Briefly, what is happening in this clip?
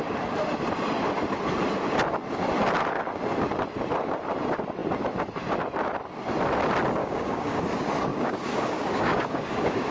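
Work train rolling past close by: a loud, steady rumble and clatter of wheels on the rails, with a few sharp clanks.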